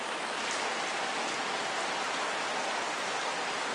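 Steady rain falling, an even hiss with no distinct drops or knocks.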